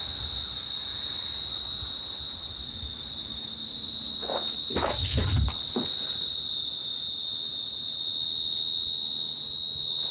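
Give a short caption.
Crickets chirring in a steady, high-pitched night chorus from the surrounding grass and weeds.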